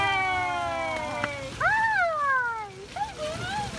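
A young child's high-pitched drawn-out squeals: one long call sliding down in pitch, then a higher call that rises and falls, then shorter wavering ones, over the steady splash of water jets from a splash-pad fountain.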